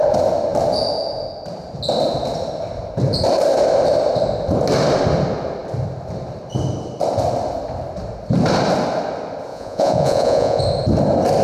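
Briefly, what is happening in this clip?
Racketball rally in a squash court.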